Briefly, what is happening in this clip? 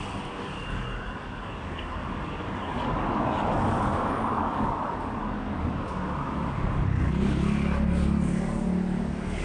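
Road traffic on a city street: several vehicles pass, their engine noise swelling and fading.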